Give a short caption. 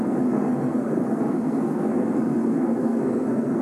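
Field of NASCAR Winston Cup stock cars' V8 engines running at speed on a restart: a loud, dense, steady drone, with car after car passing and their pitch sliding as they go by.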